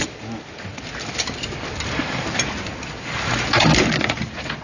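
Heavy steel tyre chains clanking and jangling as they are handled and draped over a truck's rear tyre to give grip in mud, with a sharp clank at the start and a louder burst of rattling about four seconds in.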